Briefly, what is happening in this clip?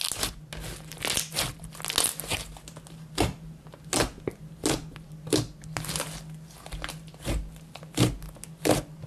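Hands kneading and pressing a large lump of clear slime mixed with makeup and glitter: a run of irregular sticky clicks and pops, with a few longer hissing squelches.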